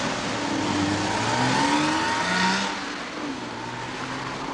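Car engine revving as the car pulls away and accelerates, the sound dropping away after about three seconds as it leaves.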